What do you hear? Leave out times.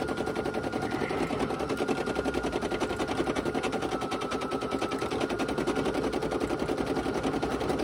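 A few scattered clicks.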